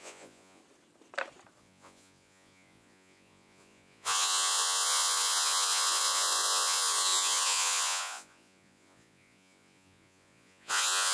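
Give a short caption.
Evolution Fury Twin 125mm TCT circular saw cutting polycarbonate sheet.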